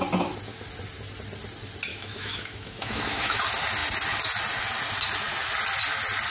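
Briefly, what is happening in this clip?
Chopped onions sizzling in butter and oil in a wok, with a wooden spatula knocking and scraping as they are stirred.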